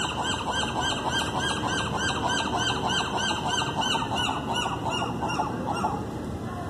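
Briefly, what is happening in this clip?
A gull calling.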